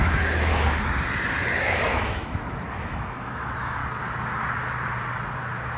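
Road traffic: a vehicle passes close by, loudest in the first two and a half seconds with a low rumble, then a steadier, quieter wash of tyre and engine noise.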